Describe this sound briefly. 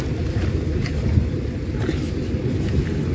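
Strong wind buffeting the microphone: a steady low rumble.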